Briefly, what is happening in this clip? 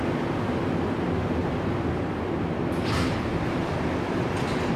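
Rubber-tyred Montréal Métro train running steadily, heard from inside the car.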